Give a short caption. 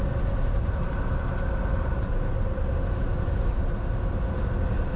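Volvo semi truck driving at a steady speed: a constant low engine and road rumble, with a steady whine that slowly sinks in pitch.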